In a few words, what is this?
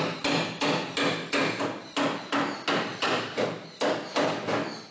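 hammer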